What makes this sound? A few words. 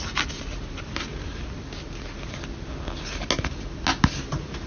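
tapping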